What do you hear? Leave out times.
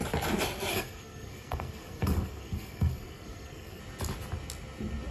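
Cardboard packaging being cut and pried open by hand: scattered scraping and tearing of cardboard with a few sharp clicks.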